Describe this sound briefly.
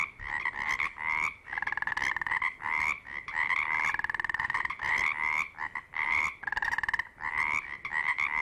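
Frogs croaking: a steady chorus of short calls repeated in quick succession and overlapping, with no pause.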